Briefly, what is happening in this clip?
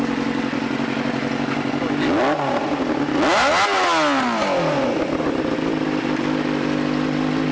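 Benelli TNT 600i's inline-four engine running loud through an aftermarket SC Project CRT exhaust with stainless steel bend pipes: a steady idle.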